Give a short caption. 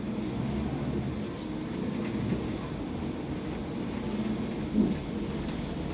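Inside a moving Mercedes-Benz OC500LE single-deck bus.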